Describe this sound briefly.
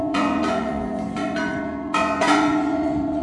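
Large hanging metal tube chimes struck by a chain-pulled paddle striker, ringing in several clear, long-sustaining tones.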